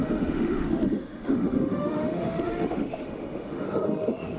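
Honda CBR600RR's inline-four engine with an Akrapovič exhaust accelerating under way: the pitch climbs, breaks briefly at a gear change about one and a half seconds in, climbs again, then settles a little lower. Wind rushes over the microphone underneath.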